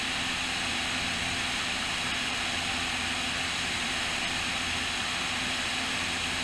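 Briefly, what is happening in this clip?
Cessna O-2A in cruise, its two Continental six-cylinder engines (front and rear, push-pull) droning steadily under a heavy rush of slipstream wind on a wing-mounted camera.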